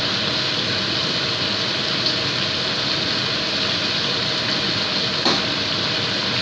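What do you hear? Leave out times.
Chicken curry sauce simmering in a wok over a gas burner, a steady bubbling and sizzling.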